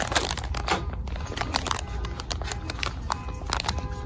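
Clear plastic packaging crinkling and crackling in the hand, an irregular run of small crackles.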